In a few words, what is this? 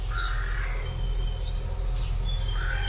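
crow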